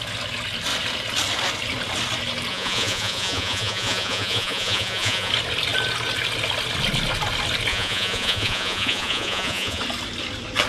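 Water trickling steadily over a small stacked-rock patio fountain.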